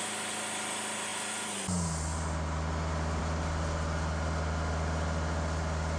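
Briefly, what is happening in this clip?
Wood-Mizer portable band sawmill running steadily, its engine and band blade sawing through a cherry log.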